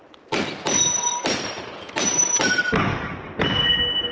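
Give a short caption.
Semi-automatic Big Horn Armory AR500 rifle in .500 Auto Max firing about a dozen shots at steel plate targets, each hit leaving a metallic ring.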